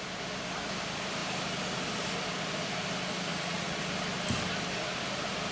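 Steady low drone of fire engines running at the scene, with one short knock about four and a half seconds in.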